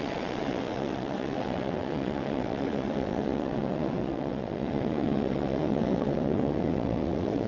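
Steady rushing outdoor background noise, growing slightly louder about five seconds in.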